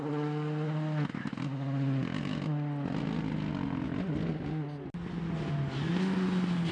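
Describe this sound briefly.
Rally cars at full speed on a closed stage, one after another: engines revving hard up through the gears and dropping on each shift and lift-off.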